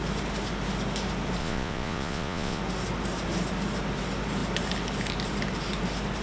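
Brake caliper being scrubbed by hand with an abrasive pad: a steady rhythmic rubbing of about four strokes a second, over a low steady hum.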